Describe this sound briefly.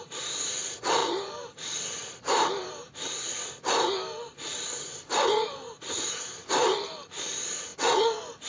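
A man's rapid, forceful breathing drill, the Kriya yoga breathing also used in the Wim Hof method.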